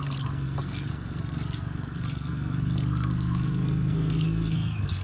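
Water splashing and trickling in a plastic basin as hands scoop and stir it while bathing a baby monkey. Under it runs a steady low mechanical hum, like a motor running, which grows a little louder past the middle and drops away near the end.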